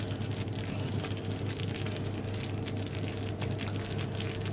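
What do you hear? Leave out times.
Rosehip jam boiling in a saucepan, its thick bubbles popping in quick, irregular clicks over a steady low hum.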